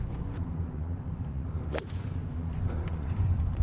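A golf club striking a golf ball once, a single sharp crack about halfway through, over a steady low hum.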